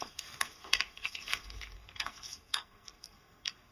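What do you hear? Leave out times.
Insulated wire rustling and clicking against the rest of its coil as it is pulled and unwound, in two bursts of crackly handling noise.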